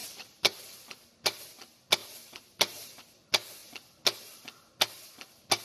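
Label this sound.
compressor unloader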